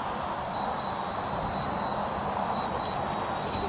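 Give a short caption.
DJI Mavic Pro quadcopter's propellers giving a steady high whine as it hovers low and comes down to land, with wind rumbling on the microphone.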